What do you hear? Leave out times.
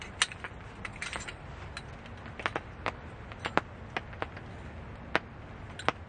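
Thin aluminium rods of a folding stand clicking and clinking against each other as they are unfolded and fitted together.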